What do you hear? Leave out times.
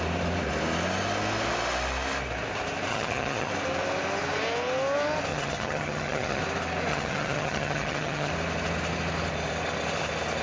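Air-cooled Yamaha RD two-stroke twin motorcycles riding in a group, heard from on board one of them. The engine note rises in pitch several times as the bikes accelerate up through the gears.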